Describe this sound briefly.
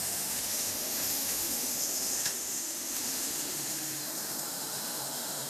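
Kamdhenu thresher running at work, threshing crop stalks fed by hand into its hopper: a loud, steady mechanical din.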